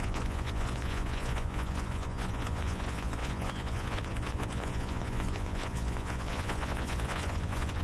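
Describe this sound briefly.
Rain pattering steadily on an umbrella overhead, heard close up as a dense hiss of tiny drop ticks.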